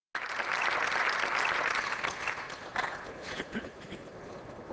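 Audience applauding. The clapping is dense for about two and a half seconds, then thins out to a few scattered claps.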